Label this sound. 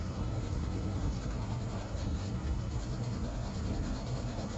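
pastel drawing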